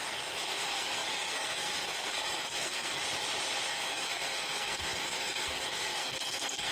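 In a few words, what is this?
plastic parts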